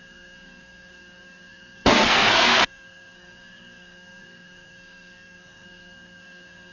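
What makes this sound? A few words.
radio intercom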